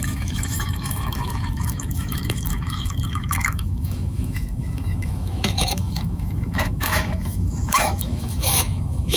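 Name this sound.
pouring water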